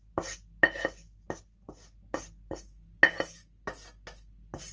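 Wooden spatula scraping and knocking against a nonstick frying pan as cooked greens are scraped out into a bowl: about a dozen quick strokes, two or three a second, stopping just before the end.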